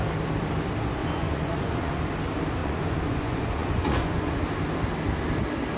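Meitetsu 100 series electric train heard from inside the car: a steady hum while it stands with the doors shut, a sharp click about three and a half seconds in, then the train starts to pull away.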